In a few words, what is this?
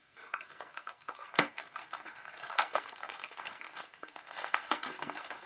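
packaging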